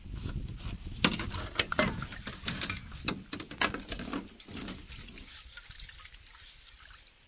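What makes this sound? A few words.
pan washing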